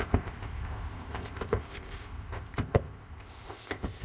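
Car brake pedal being pumped while the brakes are bled: faint knocks, loosely in pairs about once a second, over a low steady rumble.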